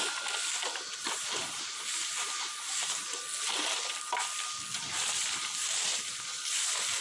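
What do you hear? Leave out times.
A shovel repeatedly scraping up dry weeds and loose soil from hard ground and dumping them into a metal wheelbarrow: a run of rustling, scraping strokes.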